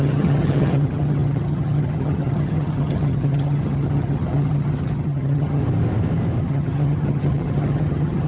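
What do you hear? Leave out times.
Steady low rushing cabin noise inside a Boeing 777-300ER airliner in flight, from its engines and the air streaming past the fuselage.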